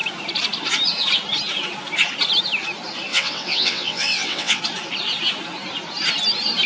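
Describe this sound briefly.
Gray catbird singing: a long, continuous run of short, varied chirpy and squeaky notes with brief gaps between phrases.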